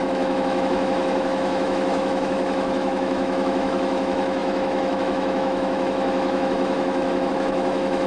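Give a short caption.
Steady machine hum that never changes, with a constant low drone and a clear higher tone, most likely the running noise of the gear playing back the silent 8 mm film.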